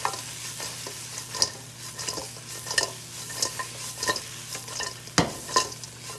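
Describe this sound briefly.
Fried chicken wings and sautéed onion and peppers being stirred and tossed in a stainless steel wok over a light sizzle, with frequent clicks and scrapes of a utensil against the metal pan.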